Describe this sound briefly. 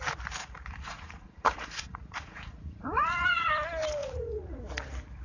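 Cats meowing.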